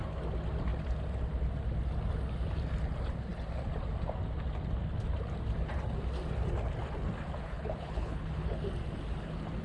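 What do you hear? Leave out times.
Wind buffeting the microphone over a steady low hum, with small waves washing against the breakwater rocks.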